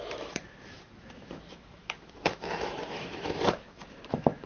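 A taped cardboard box being opened by hand: scraping and rustling of packing tape and cardboard, with a few sharp clicks in the second half.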